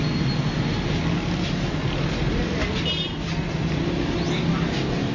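Steady background noise with a low hum, and a brief high chirp a little past the middle.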